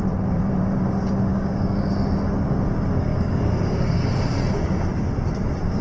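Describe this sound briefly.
Steady engine drone and road noise inside the cabin of a moving intercity coach, heard from up front near the driver. The engine note changes a few times as the coach drives on.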